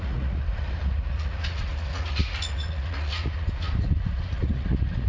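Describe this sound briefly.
Heavy diesel truck engine running steadily.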